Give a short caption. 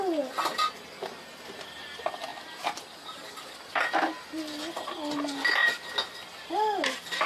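Utensils clinking against dishes several times. Three short voice-like calls fall in between.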